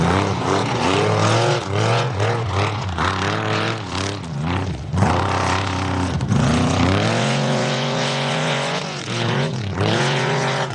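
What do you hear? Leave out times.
Mega truck's engine revving hard over and over, its pitch climbing and dropping again and again as the truck is driven through the dirt.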